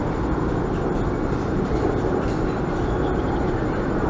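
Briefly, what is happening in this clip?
Steady running noise of an elevated metro train, heard from inside the passenger car while it is in motion.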